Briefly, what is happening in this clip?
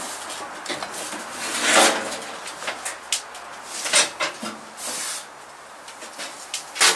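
Scattered clicks, knocks and clattering of hands-on work around a garden tractor.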